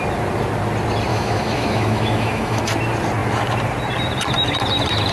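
A few light clicks and taps near the end of a quiet stretch: a ramrod seating a patched round ball down the barrel of a cut-down .50-calibre muzzle-loading gun.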